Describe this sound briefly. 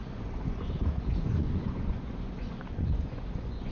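Footsteps on a city sidewalk, heard through a low rumble of wind and handling noise on a handheld camera's microphone, with a few irregular thumps.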